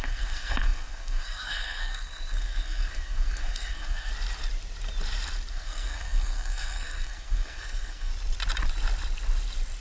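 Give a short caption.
Sea water sloshing and splashing against a kayak's hull in soft, irregular swishes, over a steady low rumble of wind on the microphone.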